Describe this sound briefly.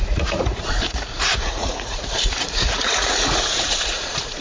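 A hooked musky thrashing at the water's surface beside a boat.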